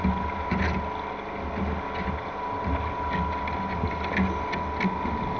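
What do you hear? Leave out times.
Underwater water noise with gurgling and bubbling, picked up by a camera under water.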